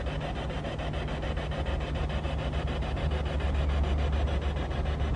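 Handheld spirit box radio scanner sweeping through stations: a rapid, even chopping of radio static, with a low rumble underneath that swells about three seconds in.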